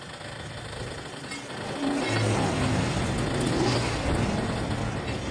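Road vehicle noise, a rumbling hiss that gets louder about one and a half seconds in and holds steady.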